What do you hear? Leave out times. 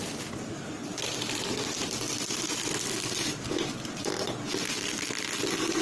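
Utility knife slitting open a bubble-wrap parcel: the plastic wrap and tape crinkle and crackle in uneven scraping bursts as they are cut and pulled apart, with a few sharp clicks.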